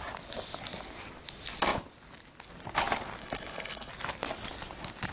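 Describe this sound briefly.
Plastic shrink-wrap being torn and peeled off a Blu-ray case and crumpled by hand.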